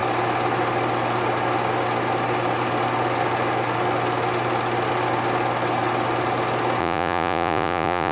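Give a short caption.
Film projector running: a steady mechanical whir and rapid clatter over a constant hum.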